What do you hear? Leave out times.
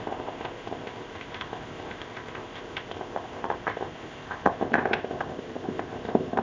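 HEXBUG nano vibration-motor toy bug buzzing and rattling across a hardwood floor, with irregular clicks and taps as a cat paws at it and pins it down.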